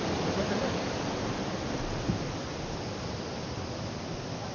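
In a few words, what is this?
river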